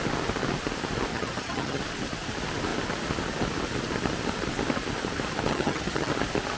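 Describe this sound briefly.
Heavy rain falling steadily, a dense, even hiss of drops on leaves and the wet ground.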